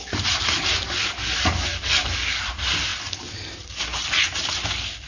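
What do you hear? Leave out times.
A cloth rubbing in repeated strokes over the glass door of a front-load washing machine as it is wiped clean. A few light knocks come in between.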